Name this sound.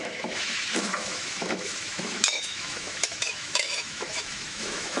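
frying pan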